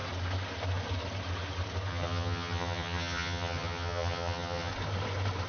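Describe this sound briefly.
Water churning and splashing as a submersible pump is test-run in an oil drum, pumping water out through a hose onto gravel. The sound is a steady rush with a low hum underneath.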